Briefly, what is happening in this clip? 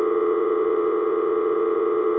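A telephone handset clatters down onto a rotary phone.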